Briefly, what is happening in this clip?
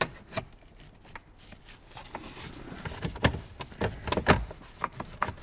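Plastic upper and lower steering column cowls of an Audi Q7 being handled and hooked together.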